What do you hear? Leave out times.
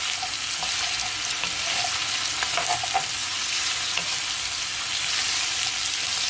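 Sliced onions, carrots and peppers sautéing in oil in a nonstick frying pan: a steady sizzle, with a wooden spoon stirring and knocking against the pan now and then.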